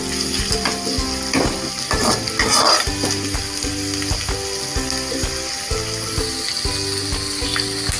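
Chopped onions and green chillies frying in oil in a metal pan with a steady sizzle, with a spatula stirring and scraping the pan a few times in the first few seconds. The onions are being sautéed towards golden brown.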